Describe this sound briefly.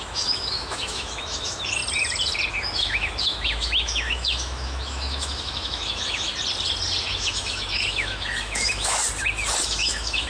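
Many songbirds singing and chirping together in woodland, over a steady low rumble.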